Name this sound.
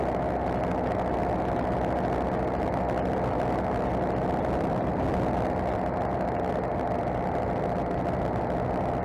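paramotor engine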